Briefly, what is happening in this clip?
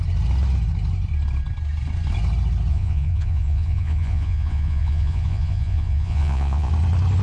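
Old Chevy four-by-four's engine revving up and down under load while crawling over rocks.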